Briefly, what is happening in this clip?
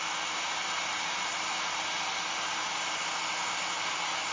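Red Hot handheld hairdryer running at a steady speed, an even rush of air with a faint steady whine.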